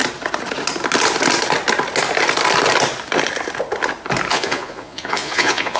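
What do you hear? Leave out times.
Crinkling and rustling of packaging as a cardboard box of rolled oats is opened and a hand rummages inside it.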